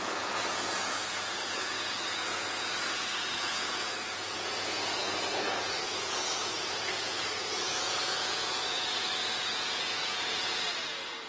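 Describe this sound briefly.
Shark vacuum cleaner running at full suction with its under-appliance wand drawing air along the floor.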